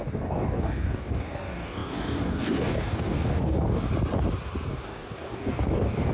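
Wind buffeting the microphone, with a motor vehicle passing by that is loudest about two and a half seconds in.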